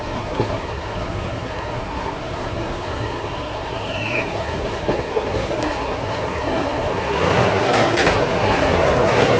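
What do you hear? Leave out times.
Passenger express train heard from on board while running at speed: steady wheel-and-rail running noise with the clickety-clack of wheels over rail joints.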